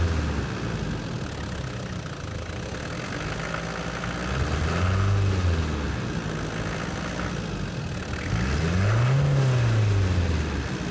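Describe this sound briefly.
Nissan TD27 ETi 2.7-litre turbo-diesel engine idling steadily.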